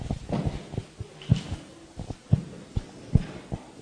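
A few dull, low thumps at uneven intervals, the three loudest roughly a second apart, with smaller knocks between them over a faint steady hum.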